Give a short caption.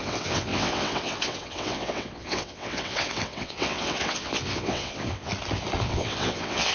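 Grey plastic mailing bag crinkling and rustling as hands work it open.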